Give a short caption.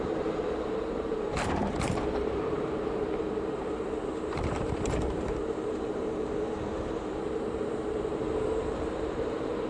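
Steady road and engine hum of a car heard from inside the cabin while driving slowly.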